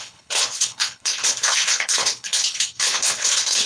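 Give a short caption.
Clear plastic cookie packaging crinkling and crackling in the hands as it is pulled open and the cookie is taken out of its plastic tray.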